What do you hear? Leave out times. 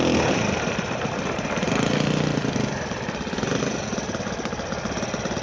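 Saito 1.00 four-stroke glow engine of a Hanger 9 P-40 RC warbird running at low throttle on the ground, its level swelling and dropping with the throttle.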